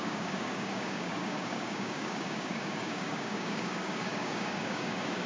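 Steady, even background hiss of room tone, with no speech.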